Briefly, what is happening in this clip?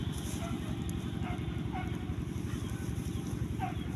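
A few short, faint animal calls, each falling in pitch, over a steady low rumble.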